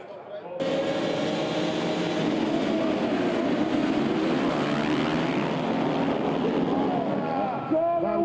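A pack of racing motorcycles revving and accelerating together off a race start, many engines at once with pitches rising as they pull away. The loud engine noise begins suddenly about half a second in.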